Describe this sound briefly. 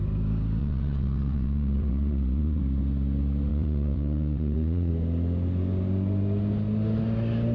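Honda CB1000R's inline-four engine heard from the rider's seat while riding.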